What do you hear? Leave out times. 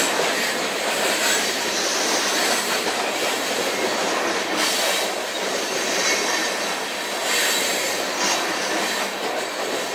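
Loaded steel coal cars of a long freight train rolling past: a steady clatter of wheels on rail, with wheel squeal and scattered clicks as the wheels cross rail joints.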